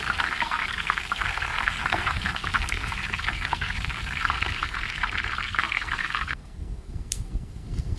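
Potato slices deep-frying in hot oil: a dense, steady crackling sizzle that cuts off suddenly about six and a half seconds in, leaving a low rumble.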